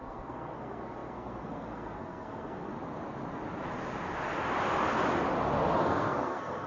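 A road vehicle passing close by: tyre and road noise that swells to a peak about four and a half to five and a half seconds in, then fades away.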